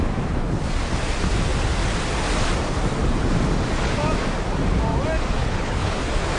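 Whitewater of a Class III river rapid rushing and churning around an inflatable raft, loud and steady, with wind buffeting the microphone.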